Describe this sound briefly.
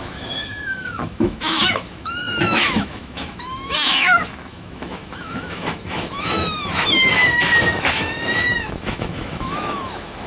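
Young Scottish Fold kittens mewing over and over.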